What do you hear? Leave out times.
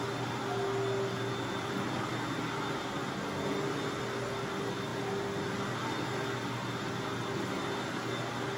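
Freshly serviced Hoover Anniversary bagged upright vacuum cleaner running steadily as it is pushed back and forth over carpet, a constant motor whine over a rush of suction air.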